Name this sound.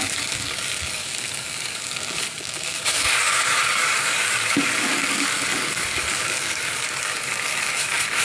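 frying food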